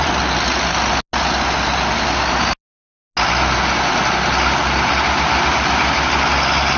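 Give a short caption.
A large farm tractor's diesel engine running hard as the tractor, sunk to its axle in a muddy rut, strains to pull free.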